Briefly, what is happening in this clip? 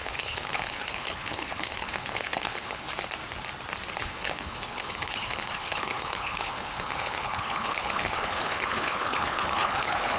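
Rain pattering with scattered clicks of drops.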